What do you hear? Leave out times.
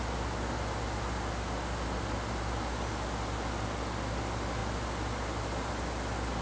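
Heavy rain falling, a loud steady hiss with no let-up, with a low steady hum underneath.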